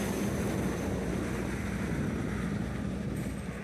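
A heavy dump truck passing close by, its engine and tyres making a loud, steady rumble with a low hum, easing slightly near the end.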